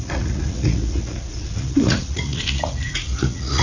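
A man faintly chewing a mouthful of fried chicken, with a couple of brief soft clicks about halfway through and near the end, over a low steady hum.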